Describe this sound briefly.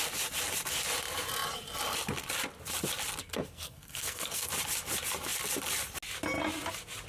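Hands scrubbing coarse salt over the slimy skin of a large snakehead fish in a steel bowl to clean it.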